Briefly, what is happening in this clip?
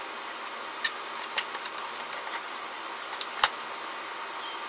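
A kitchen knife tapping a plastic cutting board a few times.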